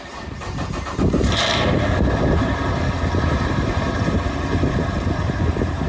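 Cold start of a 2018 Chevrolet Camaro SS's 6.2-litre V8: the starter cranks for about a second, the engine catches with a loud brief flare of revs, then settles into a steady idle through the dual exhaust.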